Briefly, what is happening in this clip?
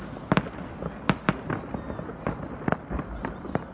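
A fireworks display: aerial shells and rooftop pyrotechnics going off in rapid, irregular succession, sharp bangs one after another over a continuous low rumble.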